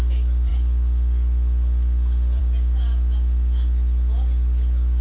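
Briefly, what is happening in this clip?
Loud, steady electrical mains hum with a stack of even overtones, unchanging throughout, with a few faint murmurs beneath it.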